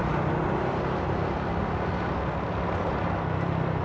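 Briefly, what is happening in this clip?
Motorcycle riding through city traffic: steady engine and road noise with wind rumbling on the microphone.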